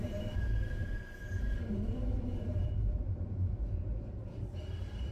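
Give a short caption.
Ride inside a moving Škoda Transtech Artic light-rail tram: a steady low rumble of wheels on rail.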